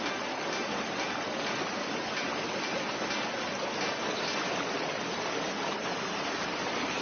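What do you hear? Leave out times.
Stream water rushing steadily over granite boulders in a small cascade.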